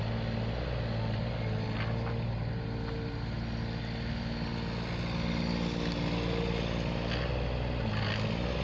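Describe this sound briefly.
A three-cylinder Kubota diesel engine in a mini excavator running steadily.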